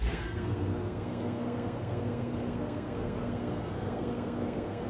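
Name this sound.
spray gun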